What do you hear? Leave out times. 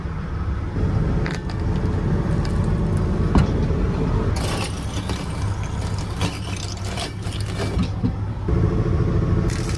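Steel railway wheel rolling slowly along the rail, crushing plastic razors, a toothbrush and mobile phones laid on it. Several sharp cracks and crunches rise over a steady engine rumble.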